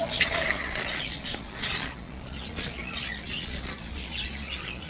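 Small birds chirping in the background while hands scoop and rustle dry-ish potting mix, giving a scattered gritty crackle.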